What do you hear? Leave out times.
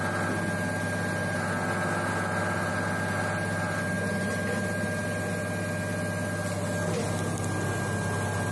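LG 7 kg direct-drive front-loading washing machine running its spin cycle.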